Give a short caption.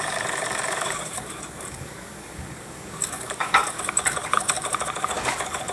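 Jensen Model 75 toy steam engine running with a fast, steady mechanical rhythm and a hiss, driving a belt-linked Lego pump jack.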